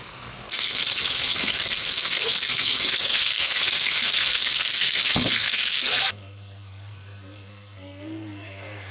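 Breaded chicken escalopes deep-frying in a pan of hot oil: a dense, crackling sizzle that starts just under half a second in and cuts off suddenly about five and a half seconds in, leaving only a faint low hum.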